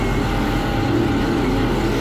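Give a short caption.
Several dirt-track modified race cars' V8 engines running hard around a dirt oval, loud and steady without a break.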